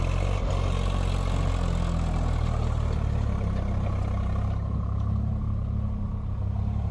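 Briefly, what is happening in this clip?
Swaraj 744 FE tractor's three-cylinder diesel engine running under load as it pulls a trolley loaded with soil past.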